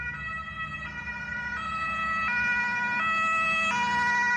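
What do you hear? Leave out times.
German two-tone emergency siren (Martinshorn) on a MAN fire-service command truck.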